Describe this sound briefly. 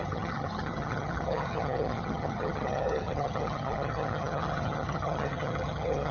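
Boat engine running steadily at low speed with water washing alongside the hull. Faint voices are heard in the background.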